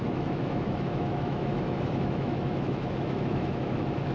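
Steady drone inside the cab of a 2016 Kenworth T680 semi truck cruising at highway speed: its PACCAR MX-13 diesel engine and road noise, with a thin steady whine above them.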